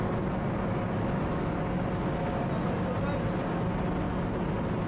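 Steady, loud drone of a container ship's machinery, an even rumbling hum with a faint constant tone in it and no breaks.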